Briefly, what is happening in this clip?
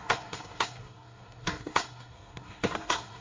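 Pogo stick bouncing.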